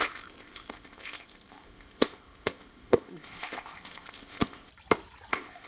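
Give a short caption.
Kitchen knife chopping on a round wooden chopping board.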